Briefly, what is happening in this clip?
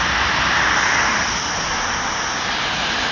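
Steady road-traffic noise.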